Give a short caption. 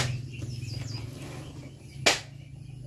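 Cut, wilting herb leaves and stems rustling and crackling as hands stir and turn them on a woven plastic mat.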